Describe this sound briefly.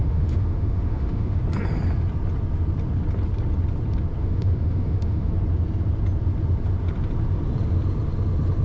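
Semi truck driving, heard inside the cab: a steady low diesel engine and road drone.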